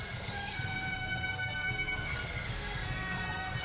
Chelutou St., Sanchong Dist., New Taipei City - Traditional temple festivals
New Taipei City, Taiwan